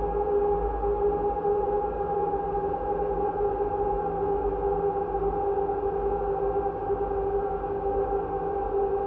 East Austin, Austin, TX, USA - Baseball Scoreboard Drone
Recorded with a pair of JfR c-series contact mics and a Marantz PMD661